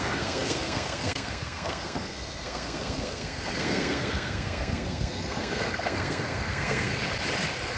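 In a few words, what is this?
sea waves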